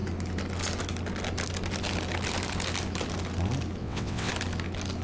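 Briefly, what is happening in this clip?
Crinkling and rustling.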